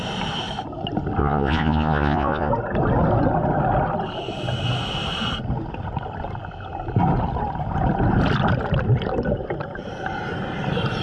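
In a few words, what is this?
scuba regulator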